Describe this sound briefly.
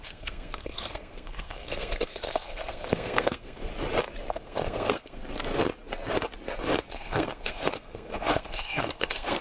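Chunks of hard frozen ice being bitten and chewed right at a clip-on microphone: a continuous run of loud, irregular crunches and cracks.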